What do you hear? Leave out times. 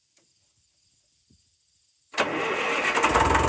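Crickets chirring faintly.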